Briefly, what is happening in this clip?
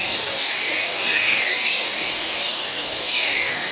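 Nature ambience.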